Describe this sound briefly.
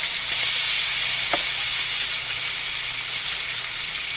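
Bacon sizzling in hot fat in an electric frying pan.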